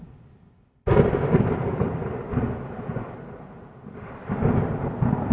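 Deep thunder-like rumbling. A rumble fades out, then a sudden loud crash about half a second in rolls away slowly, and a second rumbling swell comes near the end.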